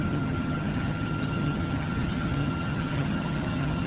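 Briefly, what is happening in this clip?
Steady din of a ship's engine-room machinery: a continuous low rumble with a thin, constant high whine running through it.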